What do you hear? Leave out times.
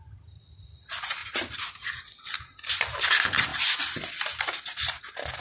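Glossy photo-book pages being turned and rubbed by hand, paper rustling and sliding.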